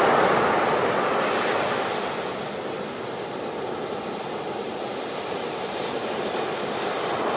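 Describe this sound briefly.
Ocean surf: waves breaking and washing up the beach.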